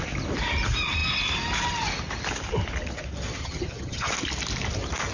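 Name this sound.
rooster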